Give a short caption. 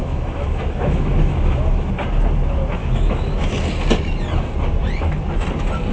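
Passenger train running, heard from inside the carriage.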